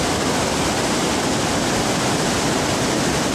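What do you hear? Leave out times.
River water pouring over a low dam spillway and churning below it: a steady, unbroken rushing.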